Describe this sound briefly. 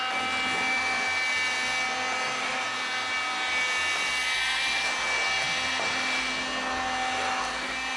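Kitfort KT-529 handheld cordless vacuum cleaner running steadily while being used: a very loud, even motor whine over rushing air.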